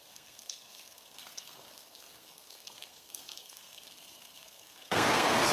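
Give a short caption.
Meltwater dripping from melting icicles, with scattered faint drips and small ticks of water and ice hitting the ground.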